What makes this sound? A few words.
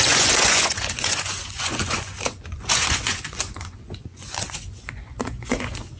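paper packaging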